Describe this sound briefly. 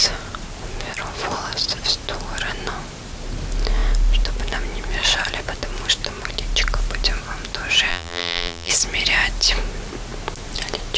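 A woman whispering close to the microphone, with many small sharp clicks scattered through the whispers.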